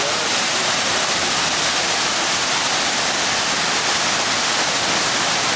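Water pouring over the tiers of a large terraced cascade fountain and splashing into the pool below: a steady, even splashing.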